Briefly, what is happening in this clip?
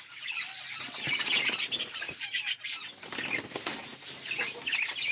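A flock of budgerigars chattering and chirping continuously, many small, busy calls overlapping at once.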